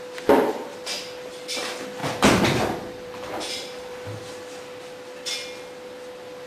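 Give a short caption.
Feet thudding and shuffling on a tiled floor during tai chi push-hands sparring.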